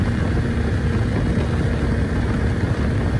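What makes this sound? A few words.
snowmobile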